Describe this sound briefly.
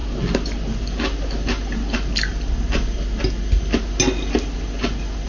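A person chewing food close to the microphone, with scattered light clicks of a metal fork against a plate.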